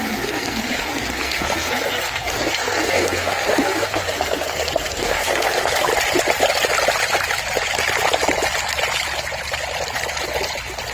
Soundscapes > Nature
At the Creek-Nature Sounds tr2(2)
This sound captures the ambiance soundscape of the creek with water flowing over rocks and faint birds chirping in the background.